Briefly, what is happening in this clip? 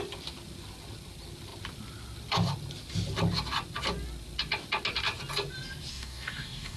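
Scattered clicks and knocks of a Grundfos circulating pump and its brass pipe fittings being handled and fitted into copper pipework by hand.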